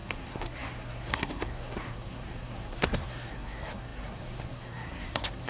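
Handling noise on a phone's microphone: scattered sharp clicks and knocks, about half a dozen, as the phone is bumped and moved, over a steady low hum.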